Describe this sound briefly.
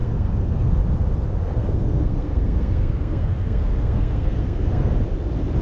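Wind noise on a GoPro action camera's microphone while cycling: a loud, steady low rumble.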